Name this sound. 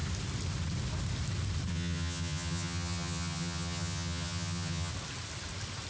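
thunderstorm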